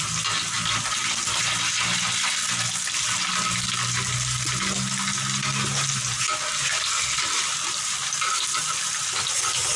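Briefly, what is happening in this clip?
Peyek batter deep-frying in hot oil in an aluminium wok: a steady sizzle with many small crackles, and now and then a click of the metal spatula against the wok.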